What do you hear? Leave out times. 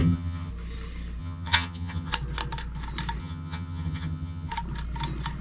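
Hands handling a model locomotive's metal chassis and small parts on a workbench: scattered clicks, taps and rustles, with a few louder knocks, over a faint steady low hum.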